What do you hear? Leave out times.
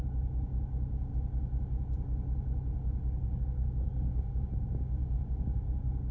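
Fishing boat's engine running steadily, a low even rumble.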